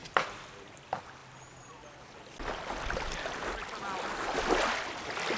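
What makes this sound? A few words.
lapping water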